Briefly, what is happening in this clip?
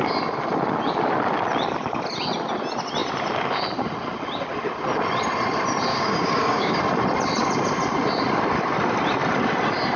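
Steady rushing outdoor noise with birds chirping over it again and again.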